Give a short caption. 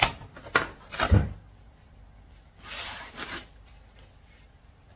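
Furniture parts being handled on a wooden tabletop: scattered sharp knocks and clicks of wooden pieces and small metal hardware, with a few bursts of cardboard and plastic-wrap rustling.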